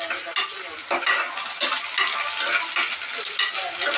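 Steel spoon stirring onions, green chillies and curry leaves frying in oil in an aluminium pressure cooker, the spoon clinking and scraping against the pot about every half second over the frying.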